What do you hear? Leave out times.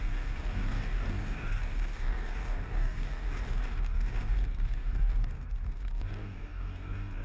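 ATV engine running under throttle, its pitch rising and falling as it is revved through deep snow.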